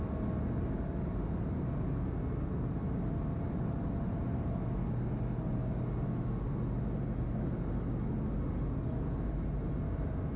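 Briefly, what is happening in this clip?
Ship's engine-room machinery running: a loud, steady, low drone that does not change.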